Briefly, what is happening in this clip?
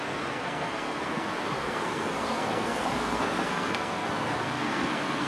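Ambulance two-tone siren (German Martinshorn), alternating steadily between two pitches and growing louder as it approaches.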